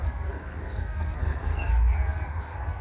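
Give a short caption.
Small birds chirping and twittering over a steady low rumble that swells a couple of times.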